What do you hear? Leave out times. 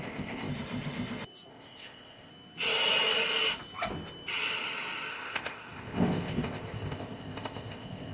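Electric streetcar running, heard from the driver's cab.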